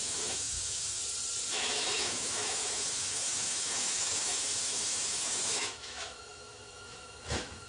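Airbrush spraying paint, one steady hiss for about six seconds that cuts off sharply. A single short tap follows near the end.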